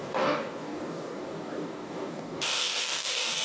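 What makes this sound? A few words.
cordless drill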